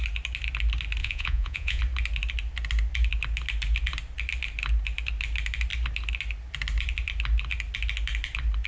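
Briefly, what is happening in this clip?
Steady fast typing on a Monokei x TGR Tomo custom mechanical keyboard with Akko POM Silver linear switches lubed with 205g0, a polycarbonate plate, TX stabilizers and DMK keycaps: a quick run of key clacks with a few short pauses. A low steady hum sits underneath.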